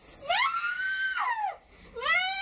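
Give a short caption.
A girl screaming and sobbing "Mom!" ("แม่!" in Thai) over and over in a string of long, high-pitched wails.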